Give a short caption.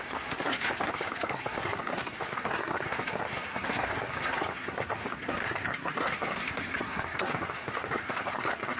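Heavy hail mixed with rain falling, a dense, steady patter of countless small impacts on the ground and nearby surfaces.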